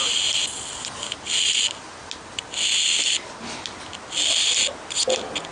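Hiss from a 433 MHz superregenerative receiver module played through a small speaker, cutting out and coming back about three times, with a few short clicks: the hiss goes quiet whenever the nearby FM handheld transmits, the receiver quieting on the carrier.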